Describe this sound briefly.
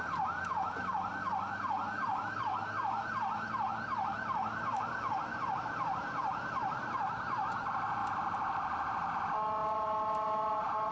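Emergency-vehicle siren heard from inside the cab of a diesel Ford Super Duty rescue truck, with the engine running underneath.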